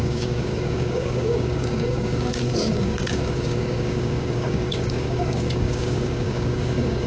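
Raw leafy greens being bitten and chewed, with a few crisp crunches about two seconds in and one near the middle, over a steady low hum.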